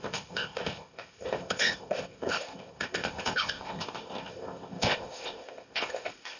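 Paper and card stock being handled on a craft desk: a string of light rustles and taps, with a sharper click about two seconds in and another about five seconds in.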